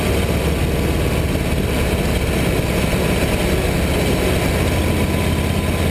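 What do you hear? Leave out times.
Harley-Davidson motorcycle's V-twin engine running steadily at cruising speed, its note shifting slightly a couple of times, over a steady rush of wind and road noise.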